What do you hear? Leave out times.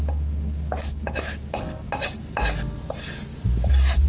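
Fried carrot and onion being scraped out of a frying pan into a ceramic bowl: a run of short scrapes and taps of a utensil against the pan.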